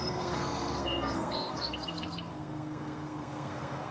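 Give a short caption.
Outdoor ambience.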